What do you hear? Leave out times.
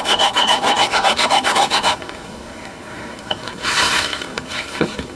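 Hand saw cutting through a log in quick, even strokes, the blade ringing.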